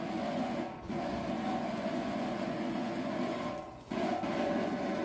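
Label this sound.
packing machine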